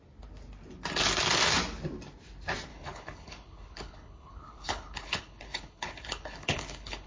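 A deck of tarot cards being shuffled and handled: one loud rushing burst about a second in, followed by a run of irregular short snaps and flicks of cards.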